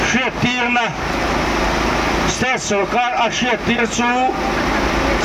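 A man's voice reading a statement aloud into a handheld microphone, amplified through a loudspeaker, in phrases separated by short pauses, over a steady background noise.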